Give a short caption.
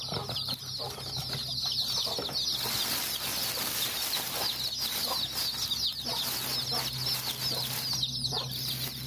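A brood of chicks cheeping constantly in many overlapping high peeps, with the rustle and knock of plastic bags and a plastic tub being handled.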